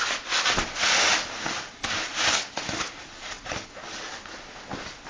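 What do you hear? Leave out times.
Fabric of a Bears Rock FX-503W envelope-type sleeping bag rustling and crackling as it is crammed into its storage sack.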